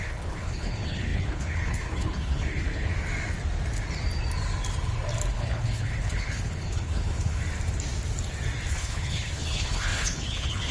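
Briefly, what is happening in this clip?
Scattered short bird calls and chirps, some rising and falling, over a steady low rumble.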